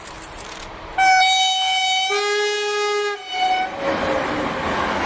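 Diesel locomotive's horn sounding a higher note, then a lower one, then briefly the higher note again. About three and a half seconds in, the loud, steady noise of the train's wheels and coaches passing close by takes over.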